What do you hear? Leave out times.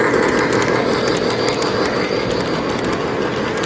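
O-gauge model freight train rolling past on three-rail track, its wheels clicking over the rail joints.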